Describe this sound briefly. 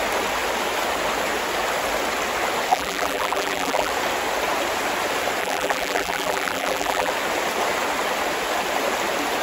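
Steady flowing-water ambience, like a gentle stream: an even rush with no breaks or changes.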